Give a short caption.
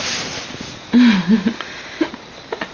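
Toddler at play: a faint hiss.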